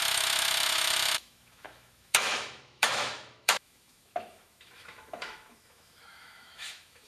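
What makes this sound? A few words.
air hammer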